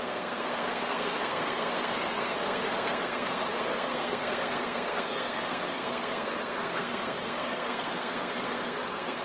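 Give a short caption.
Combine harvester engine and threshing machinery running steadily while it cuts lodged rice.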